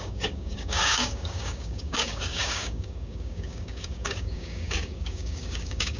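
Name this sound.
cordless drill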